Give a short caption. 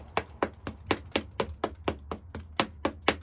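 Edge of a hornstone biface being ground with a hand-held abrading stone.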